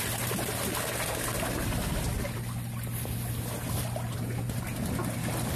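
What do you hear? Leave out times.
Ducks bathing in a shallow pond.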